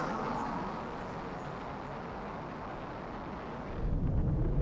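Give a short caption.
Wind rushing over the camera's microphone in flight under a tandem paraglider.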